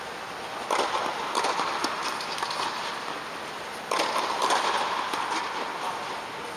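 Tennis balls being hit with rackets and bouncing on the court: sharp pops with a reverberant tail in the inflatable air dome. There is a cluster of hits about a second in and another about four seconds in.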